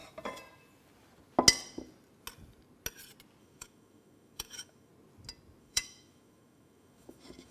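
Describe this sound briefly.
Kitchenware clinking as a dessert is assembled: a spoon tapping and knocking against glass and crockery in a dozen or so separate clinks.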